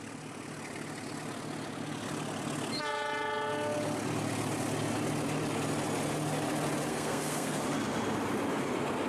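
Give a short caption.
A diesel-hauled passenger train approaches and passes at speed, its engine growing louder.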